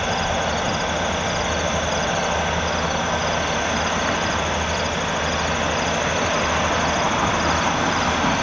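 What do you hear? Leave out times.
Diesel-powered train running steadily with a low engine drone and rail noise.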